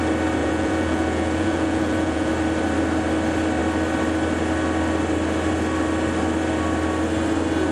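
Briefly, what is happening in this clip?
John Deere 317 skid steer loader's diesel engine running steadily under the operator, with a constant low hum and steady engine tones, heard from the cab.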